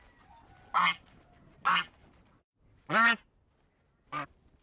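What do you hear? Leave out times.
Budgerigars chirping and twittering in a loose, scattered series.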